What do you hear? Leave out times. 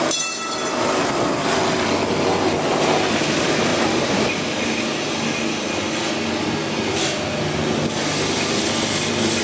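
Lisbon 'remodelado' electric tramcars running past on street track: steady rumble of steel wheels on the rails with a low hum.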